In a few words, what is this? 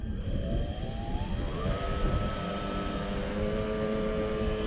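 RC plane motor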